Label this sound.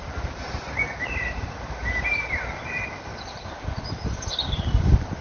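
bird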